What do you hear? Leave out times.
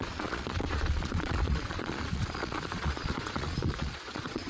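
Steady rain falling.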